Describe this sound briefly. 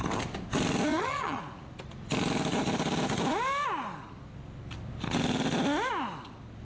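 Ingersoll Rand pneumatic impact wrench hammering in four bursts while loosening rusted tensioner bolts on a corn header. In each burst the air motor's whine rises and falls as it spins up and down.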